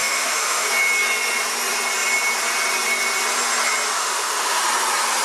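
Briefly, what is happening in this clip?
Table-mounted router running, its bearing-guided bit cutting the curved edge of a plywood piece; the motor's whine dips and wavers as the wood is fed past. A few sharp clicks come just before it starts.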